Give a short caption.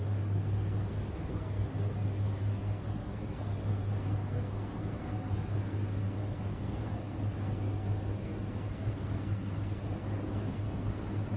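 Steady low hum of running commercial kitchen equipment.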